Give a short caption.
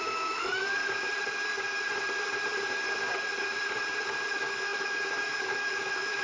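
Electric stand mixer motor running with a steady whine while beating crumbly cookie-crust dough.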